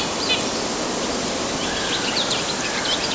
Soundscapes > Nature
Red-breasted nuthatch / sittelle à poitrine rousse Tascam DR-60 LOM Uši Pro (pair)